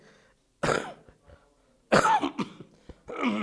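A man coughing: two short, harsh coughs about a second and a half apart, followed near the end by another throaty sound.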